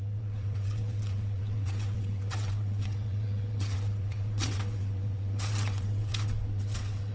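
Caramel-coated popcorn being stirred in a glass bowl with a silicone spatula: short, irregular rustles as the spatula sweeps through the popcorn, over a steady low hum.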